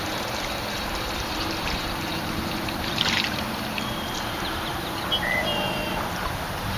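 Steady wind noise with small waves lapping, a brief hiss about three seconds in, and a few short high tones a little later.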